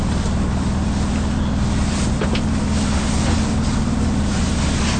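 A Scania truck's diesel engine running steadily, heard from inside the cab. Two faint clicks come about two and a half and three and a half seconds in.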